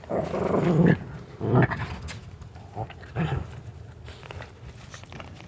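Puppy growling in a few short, rough bursts, the longest and loudest about half a second in, then shorter ones around one and a half and three and a half seconds in.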